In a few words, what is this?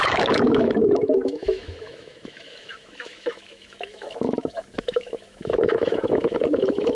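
water splash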